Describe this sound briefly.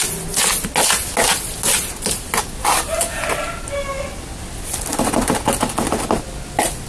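Steel trowel scraping and knocking against a plastic basin while working and scooping wet sand-and-cement mortar: runs of sharp clicks and taps broken by several longer scraping passes.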